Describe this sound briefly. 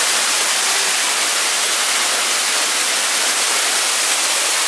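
Water falling steadily from an artificial water-curtain feature, an even splashing rush with no breaks.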